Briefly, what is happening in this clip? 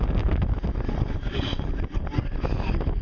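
Roller coaster ride from the front seat of a Hollywood Rip Ride Rockit X-car train.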